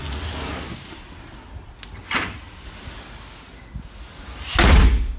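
Room door being opened: a sharp latch click at the start, a lighter knock about two seconds in, and a loud, deep thud about four and a half seconds in.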